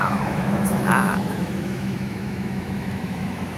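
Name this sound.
engine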